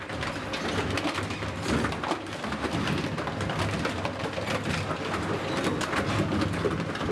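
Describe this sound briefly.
Industrial shredder's rotary cutters crushing and tearing plastic football helmets, a continuous din of crackling with many sharp cracks and snaps as the shells and face masks break apart.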